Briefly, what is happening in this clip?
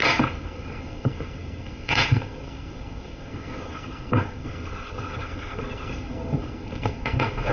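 Felt-tip marker writing on a small dry-erase whiteboard: faint scratchy strokes broken by about ten sharp clicks and taps of the marker against the board, with a low steady hum through the first part.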